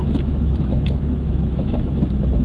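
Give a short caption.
Off-road 4x4's engine running steadily under load, heard from inside the cabin, with tyres crunching over a dry dirt and gravel trail. Frequent small clicks and knocks from stones and rattles run throughout.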